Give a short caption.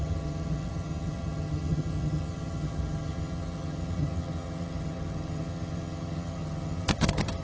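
Steady electrical mains hum, a stack of constant low tones.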